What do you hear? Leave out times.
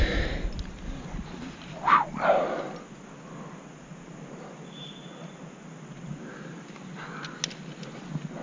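A rock climber's hard breathing while moving on the rock.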